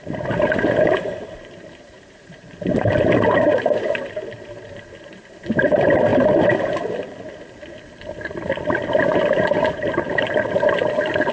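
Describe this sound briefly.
Scuba diver breathing through a regulator underwater.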